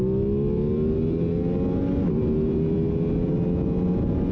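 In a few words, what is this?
motorcycle engine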